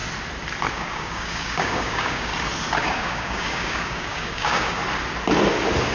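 Echoing arena ambience of an indoor ice hockey game: a steady background hiss with scattered sharp clacks of sticks and puck, the loudest and most echoing one near the end.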